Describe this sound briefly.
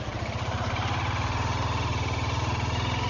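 Hero Karizma R motorcycle's single-cylinder engine running while riding, its pitch rising and falling with the throttle.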